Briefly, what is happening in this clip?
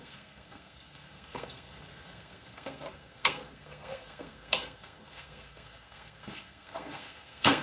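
A plastic serving spoon knocking and scraping against a metal pot and a steel bowl as boiled yam pieces are moved: scattered clinks and thuds.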